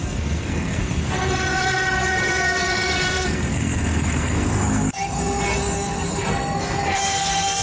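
Street traffic noise with a vehicle horn held for about two seconds. About four and a half seconds in, a CNC router's spindle whines steadily, and a little over six and a half seconds in its bit starts cutting into the wooden board, adding a loud rasping hiss over the whine.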